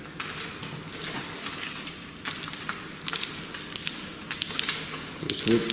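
Daiwa N-Zon Z feeder rod being shaken hard back and forth by hand, giving repeated swishing and rustling sounds that swell and fade every second or so, with a few light clicks.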